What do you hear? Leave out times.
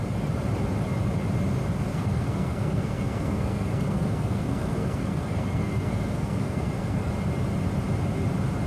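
Steady cabin noise inside a jet airliner taxiing to the runway: a low engine hum and rush of air, with a thin steady high tone over it.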